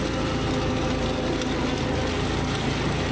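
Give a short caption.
Engine of a ride-on lawn machine running steadily at working speed while its front-mounted dethatcher rakes dead grass and thatch out of the lawn, a constant engine hum under a scratchy, crackling noise.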